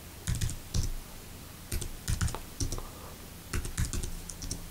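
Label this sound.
keyboard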